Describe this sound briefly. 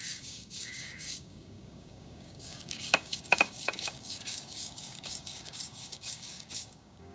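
Coconut being ground to a paste on a traditional grinding stone.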